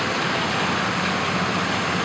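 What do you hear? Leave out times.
Cat 324E hydraulic excavator's diesel engine and hydraulics working under load as its sorting grab tears into demolition rubble, with cracking and crunching of debris.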